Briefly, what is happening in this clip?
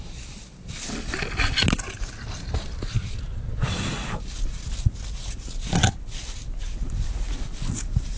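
Gloved hands scraping and brushing moss and dirt off the surface of a boulder in irregular, rough strokes.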